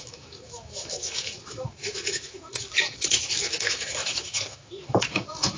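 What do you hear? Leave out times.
Large kitchen knife cutting up a raw whole chicken on a wooden cutting board: rasping, scraping strokes through skin and joints, with several sharp knocks as the blade meets the board.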